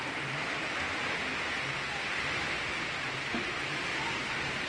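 Heavy rain pouring down steadily in a downpour, with runoff streaming off the edge of a corrugated tin roof.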